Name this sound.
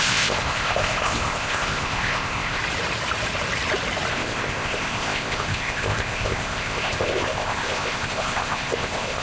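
spring water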